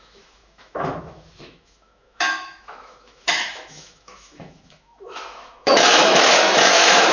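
A few short knocks and clatters from handling metal ducting. Then, about five and a half seconds in, a drill starts boring into the ceiling with a loud, steady noise that runs on to the end.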